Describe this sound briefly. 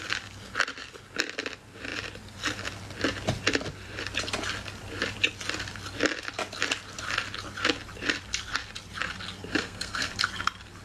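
Close-up crunching of frozen pomegranate arils and frosty ice being chewed: a dense run of small, crisp crunches.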